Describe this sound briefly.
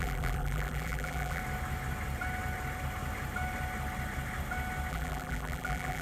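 A 2001 Hummer H1's 6.5-litre turbo-diesel V8 fires up and settles into a steady idle, heard from inside the cab, on its first start after an oil change.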